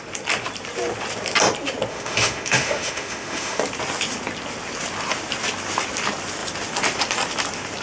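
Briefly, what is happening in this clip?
Litter of young puppies eating wet chunk food off a plate, their first solid food.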